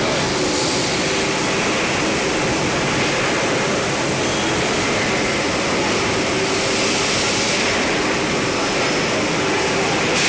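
Voronezh 4000-tonne hot forging press running, a loud steady machine drone with an even hum and no strokes. A short hiss comes near the end.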